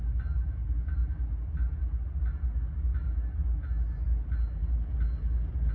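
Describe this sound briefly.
Diesel locomotives at the head of a Union Pacific freight train running with a steady low rumble as they move very slowly toward the listener.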